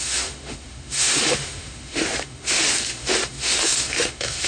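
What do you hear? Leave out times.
Hands squeezing and pressing slime, giving a dense run of crackles and pops.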